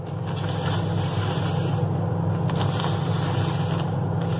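Steady low hum with a few faint clicks and rustles from a metal spoon and a sugar bag as sugar is spooned into a bowl of flour.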